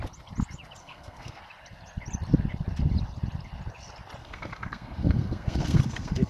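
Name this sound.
wading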